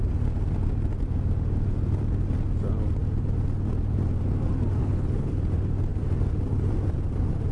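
2007 Harley-Davidson Dyna's Twin Cam 96 V-twin running steadily at cruising speed, under a constant rush of wind and road noise.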